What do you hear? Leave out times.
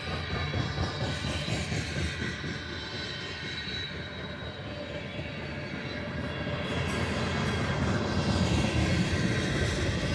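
Loaded covered hopper cars of a freight train rolling past: a steady rumble of steel wheels on rail with a thin high wheel squeal over it, swelling and easing as the cars go by.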